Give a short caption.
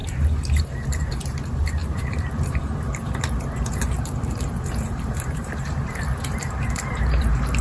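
A cat chewing wet food off a plate, making many small, quick clicks as it eats.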